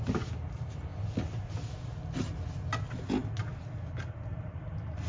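Kitchen knife slicing raw beef large intestine on a plastic cutting board: scattered soft taps and clicks as the blade meets the board, the sharpest a little before the end, over a steady low hum.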